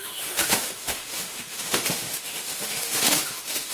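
A mylar foil balloon crinkling and crackling in an irregular string of scrunches and taps as a Shetland sheepdog pounces on it and bites at it.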